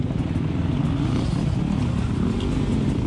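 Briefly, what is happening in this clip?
Sherco 300 enduro motorcycle engine heard up close from on board, revving up and down over and over as the throttle is opened and shut, with a constant rushing noise underneath.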